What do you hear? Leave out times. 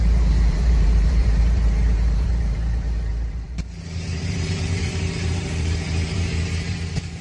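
Toy tractor running steadily with a motor-like drone as it drags its rear grading blade through sand.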